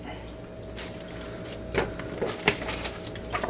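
Paper handling in a shoe box: a few short crinkles and rustles of a paper leaflet and tissue paper in the second half, over a faint steady hum.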